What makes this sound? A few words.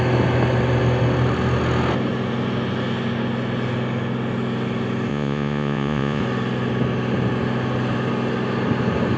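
road roller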